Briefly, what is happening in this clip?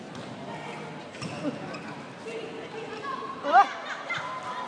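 Volleyball rally in a sports hall.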